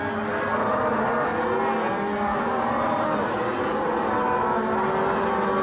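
A herd of Simmental–Black Angus cross cattle bawling and mooing, many calls overlapping into a continuous din.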